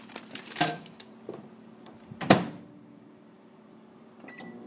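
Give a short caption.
Microwave oven humming while an ear of popcorn on the cob pops inside its bag.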